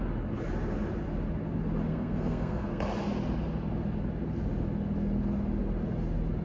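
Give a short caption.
A steady low hum over an even rushing background noise.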